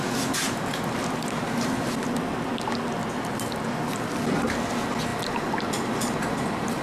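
Clear liquid jelly being poured from a stainless steel measuring cup into a metal cake ring: soft wet trickling with a few light clicks, the clearest knock about four and a half seconds in.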